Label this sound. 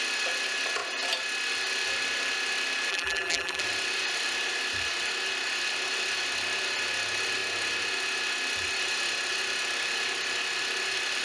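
milling machine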